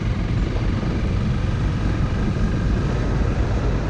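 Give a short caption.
Honda CRF dirt bike being ridden, its engine and road noise running under a steady low rumble throughout.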